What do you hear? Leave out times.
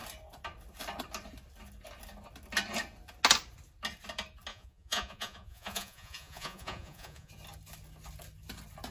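Small metallic clicks, taps and scrapes of a screwdriver working the Phillips screws and handling a patio heater's dump switch on its sheet-metal bracket.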